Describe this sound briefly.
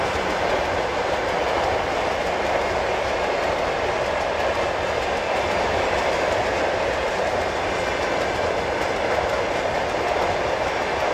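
Freight train passing: the 2TE116 twin-section diesel locomotive goes by first.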